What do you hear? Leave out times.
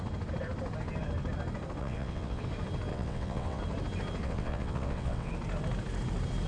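Boeing CH-46 Sea Knight tandem-rotor helicopter taxiing with its rotors turning. Its twin turboshaft engines give a steady high whine over the rotor rumble, and the sound grows louder over the first two-thirds as it comes closer.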